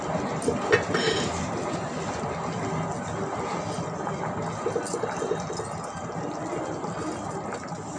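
Thick, cornflour-thickened gravy bubbling at a steady boil in a steel pan.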